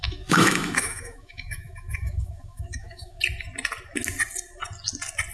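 Plastic toy capsule popping open with one sharp click about half a second in, then smaller plastic clicks and rustles as a toy palm tree is worked out of it, and another sharp click at the end.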